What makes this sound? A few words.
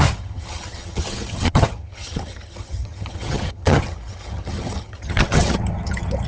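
dripping water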